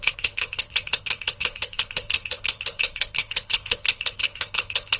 Timer Ticking
A ticking timer built into an electric oven. The ticking is quite fast and has quite a bit of a 'clunk' as it resonates through the panel of the cooker. Could be used as the countdown timer of a bomb.
Recorded using a pair of Lewitt LCT540S microphones into a Zoom F3.
This file will loop smoothly so if you need the sound to last longer, simply paste it after itself or loop it.
counter, 1-10